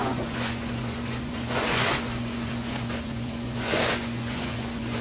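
Towels and bedding rustling as a hand moves through them, in four swells about one and a half to two seconds apart, the second the loudest, over a steady low hum.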